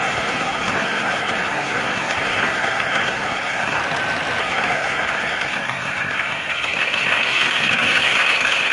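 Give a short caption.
HO-scale model freight trains running: a steady mechanical running hum and rattle of the models on the track.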